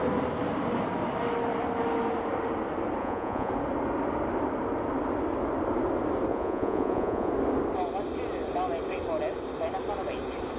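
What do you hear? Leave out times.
Boeing 747-8 freighter on final approach with gear down, passing low overhead on its four GEnx turbofans.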